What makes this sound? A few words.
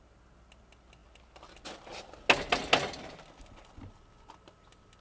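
spark igniter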